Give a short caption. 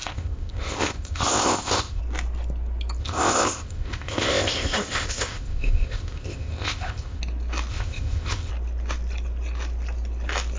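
Close-miked eating of yeolmu naengmyeon, cold noodles with young radish kimchi: crisp crunching and wet chewing as the radish greens are bitten.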